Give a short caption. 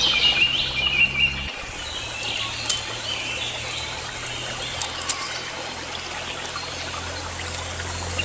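Birds chirping again and again over a steady high hiss of forest ambience, with the light crackle of a wood cooking fire.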